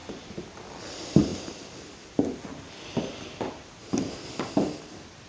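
Footsteps on bare wooden floorboards indoors: about seven irregular, dull thuds, closest together in the second half.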